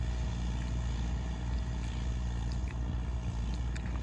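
New Holland 3630 tractor's engine running steadily under load as it pulls a tiller through the field: an even, low hum.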